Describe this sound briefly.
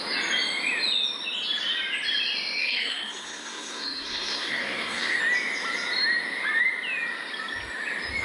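Several forest songbirds singing and chirping at once: a dense chorus of short, overlapping calls and quick whistled glides.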